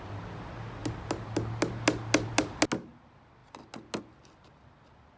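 Small claw hammer tapping a nail through a terry-cloth slipper into a styrofoam block: a quick run of about eight sharp taps, about four a second, then after a short pause three lighter taps. A low steady hum sits under the first run and stops about two and a half seconds in.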